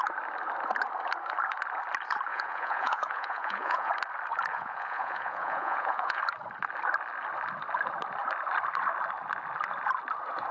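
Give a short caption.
Underwater sound on a coral reef: a steady muffled water rush with frequent small clicks and crackles, and low gurgles now and then.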